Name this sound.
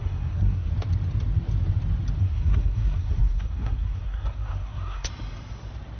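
car interior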